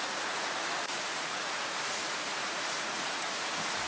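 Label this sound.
noise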